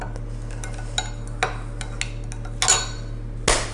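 A spoon stirring melted butter and garlic powder in a glass measuring cup: light, irregular clinks and taps of the spoon against the glass, with one louder knock near the end.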